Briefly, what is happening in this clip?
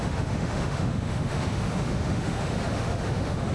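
Steady road and wind noise of a car driving at speed: an even low rumble without breaks or distinct events.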